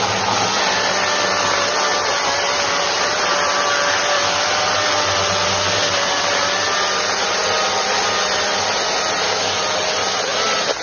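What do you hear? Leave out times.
Husqvarna Power Axe 350i battery chainsaw in its turbo (super) mode, its electric motor and chain running steadily as it cuts down through an old pine log.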